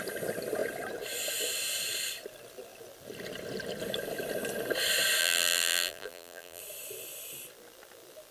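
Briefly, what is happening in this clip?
Scuba diver breathing through a regulator underwater.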